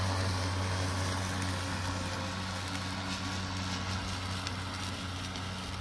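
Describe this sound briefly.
Greenworks Pro 60-volt brushless cordless lawn mower cutting grass in bagging mode: a steady motor-and-blade hum that fades as the mower moves away, grows louder as it comes back.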